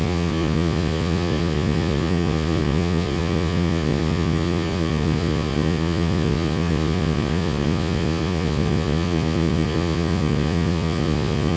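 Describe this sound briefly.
Steady electric hum of shop machinery running, a low mains-type drone with an even hiss over it.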